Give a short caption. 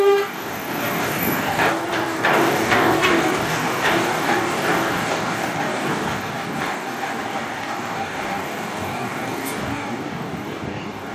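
Diesel rear-loader garbage truck driving past: its engine grows louder as it approaches.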